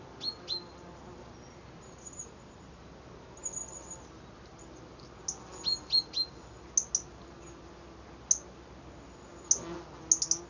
Gresham House, Calstock Rd, Gunnislake, UK - Wasps and Birds in an Apple Tree
In the garden of a 19th century mine captain's home in the Tamar Valley, there is an apple tree. I placed a ZOOM Q2HD microphone face-up underneath the tree.